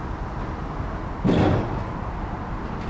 Listening to recycling #WLD2018